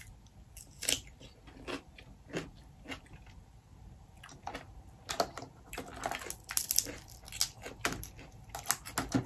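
Close-up eating sounds: irregular crisp crunches and chewing as cucumber is eaten, with the clicks of snow crab legs being pulled apart, thicker in the second half.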